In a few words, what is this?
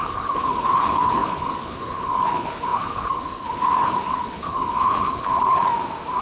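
tone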